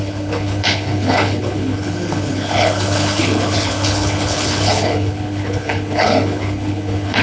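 Kitchen knife chopping carrot on a wooden cutting board: slow, irregular knocks of the blade on the board, the sharpest about half a second in. A steady low hum runs underneath.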